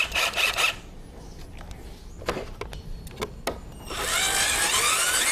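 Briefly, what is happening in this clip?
A few clicks and rattles as the drill is handled and the bit is set in the chuck.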